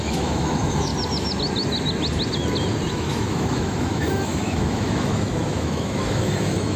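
Steady noise of road traffic, with motor scooters passing. About half a second in, a bird chirps a rapid run of a dozen or so notes that fall in pitch.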